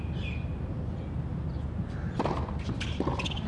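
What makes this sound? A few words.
applause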